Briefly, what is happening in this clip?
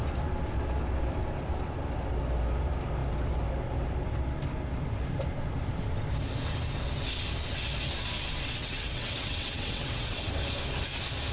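Vossloh G 1206 diesel locomotive heard from inside its cab: a steady low engine drone with rail running noise.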